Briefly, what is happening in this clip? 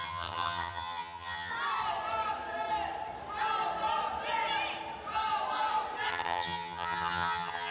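Indoor futsal being played on a hard sports-hall court, with the ball being kicked and bouncing on the floor, shoes squeaking, and children's voices calling out, all echoing in the hall.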